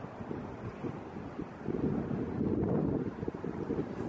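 Wind buffeting the camera's microphone: a loud, gusty low rumble that grows stronger about two seconds in.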